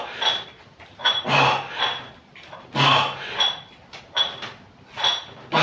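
Iron plates on a plate-loaded dumbbell clinking with each repetition of a lying one-arm triceps extension, about one rep every second and a half, each with the lifter's effortful breath or grunt.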